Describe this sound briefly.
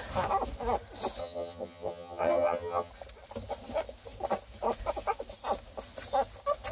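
Eight-day-old beagle puppies squeaking and whining over and over as they nurse on their mother.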